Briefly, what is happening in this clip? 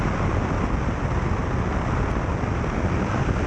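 Steady rush of wind buffeting a microphone mounted on the bonnet of a car driving along a gravel road, mixed with tyre noise on the gravel.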